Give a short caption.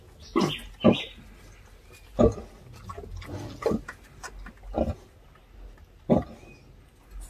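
Pigs grunting.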